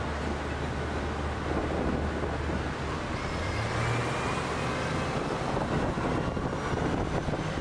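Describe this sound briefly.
Busy city road traffic: double-decker buses and taxis passing.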